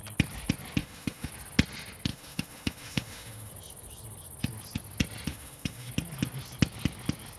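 Xplode XP4650 'Big Desaster' F3 compound firework cake firing its tubes one after another: sharp launch reports about three to four a second, starting just under half a second in, with a lull of about a second and a half in the middle before the shots resume.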